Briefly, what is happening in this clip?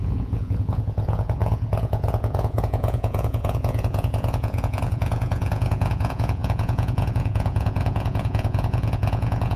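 After a couple of faint clicks, a 2019 Harley-Davidson Road King Special's Milwaukee-Eight 114 V-twin.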